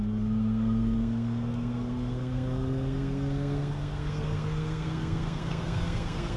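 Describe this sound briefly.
2006 BMW Z4 M's S54 inline-six with a muffler delete, heard from inside the cabin, pulling hard under full throttle with its pitch climbing steadily.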